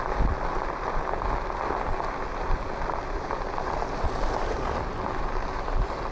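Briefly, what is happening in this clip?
Lectric e-bike tyres rolling over a dusty unpaved road, a steady crackling rumble with a few sharp knocks from bumps or stones, and a faint steady hum underneath.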